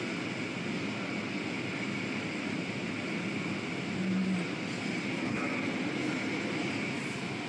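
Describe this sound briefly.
Automatic car wash machinery running, with cloth wash strips sweeping over the car and water spraying: a steady rushing noise with a faint high whine.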